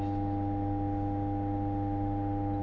Sound effects > Other mechanisms, engines, machines
250607 05h10ish Electrical clauset Albi arret Strasbourg
Subject : Sound of the electricla clauset in Albi near the Strasburg stop. Date YMD : 2025 06 07 (Saturday). Early morning. Time = Location : Albi 81000 Taarn Occitanie France. Hardware : Tascam FR-AV2, Rode NT5 with WS8 windshield. Had a pouch with the recorder, cables up my sleeve and mic in hand. Weather : Grey sky. Little to no wind, comfy temperature. Processing : Trimmed in Audacity. Other edits like filter, denoise etc… In the sound’s metadata. Notes : An early morning sound exploration trip. I heard a traffic light button a few days earlier and wanted to record it in a calmer environment.
2025, 81000, Albi, buzz, buzzing, City, Early, Early-morning, electric, electrical, France, FR-AV2, hand-held, handheld, hum, Mono, morning, NT5, Occitanie, Outdoor, Rode, Saturday, Single-mic-mono, Tarn, Tascam, Urbain, Wind-cover, WS8